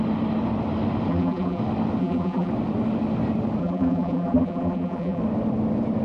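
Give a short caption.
Lake cruise boat's engine running at a steady pace: one low hum that holds its pitch throughout, over a constant rushing noise of water and air.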